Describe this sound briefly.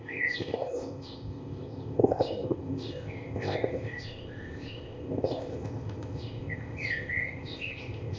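Rock pigeons feeding on grain on concrete, their beaks tapping in rapid short ticks, with two loud bursts of wing flapping. Bird chirps come in several short spells, with a few low pigeon coos.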